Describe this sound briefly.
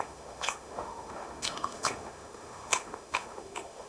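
Close-up eating sounds of a person chewing masala dosa: many short, sharp wet smacks and clicks of the mouth.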